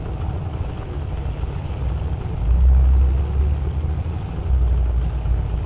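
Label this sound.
machinery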